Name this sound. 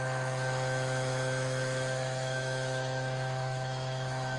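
leaf blower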